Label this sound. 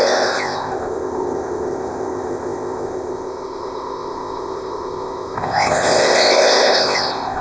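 miter saw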